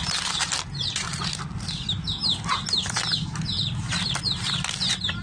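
Dry fern leaves rustling and crackling as scissors cut them away, in scattered bursts. Birds chirp over it again and again in short, falling calls.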